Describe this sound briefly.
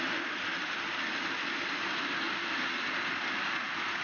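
A 5-inch gauge miniature live-steam locomotive hauling a passenger train past.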